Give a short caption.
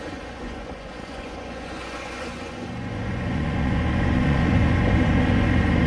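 Wind rumbling on the microphone aboard a sailboat under way, over a steady drone from the boat's engine.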